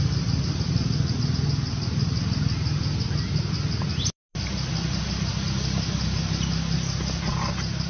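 Outdoor ambience: an insect chirping in a rapid, even, high-pitched pulse several times a second over a steady low hum. The sound cuts out completely for a moment about halfway through.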